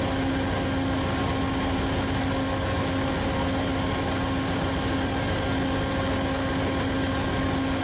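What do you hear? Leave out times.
Two Amtrak GE Genesis P42 diesel locomotives idling at a standstill: a loud, steady drone on one constant pitch.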